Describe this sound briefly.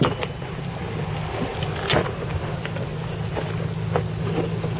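Scattered clinks and knocks of forks and plates at a wooden picnic table as two people sit down and eat.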